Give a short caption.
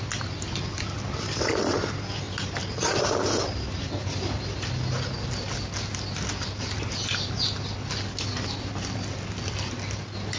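Close-up eating sounds of a child slurping noodles from spicy seblak soup and chewing.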